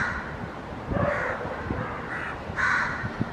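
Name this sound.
crow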